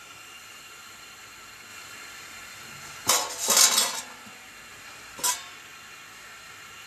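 Wire spider skimmer clinking and scraping against the metal frying pot, a quick cluster of clatter about three seconds in and a single clink about two seconds later, over the steady sizzle of zalabia dough balls deep-frying in oil.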